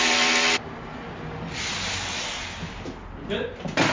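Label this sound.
welder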